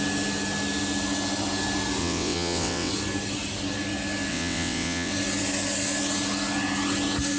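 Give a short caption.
Numatic canister vacuum cleaner's motor running with a steady hum.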